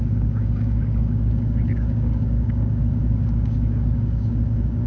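Light single-engine aircraft's engine and propeller running steadily, heard inside the cockpit as a loud, even low drone. A single sharp click near the end.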